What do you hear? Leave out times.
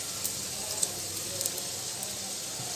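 Small puris deep-frying in hot oil in a kadai: a steady sizzle with a few faint crackles scattered through it.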